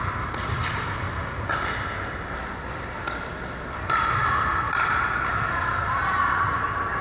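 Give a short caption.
Pickleball paddles striking a plastic ball in a rally.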